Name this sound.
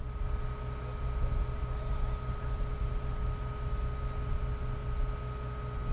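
truck engine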